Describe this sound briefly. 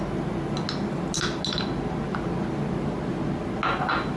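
A small glass jar with a metal screw lid handled on a tabletop: scattered clicks and clinks.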